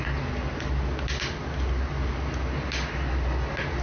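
About six faint, sharp plastic clicks, spread out, from a small action camera being handled in the fingers and its buttons pressed, over a low steady hum.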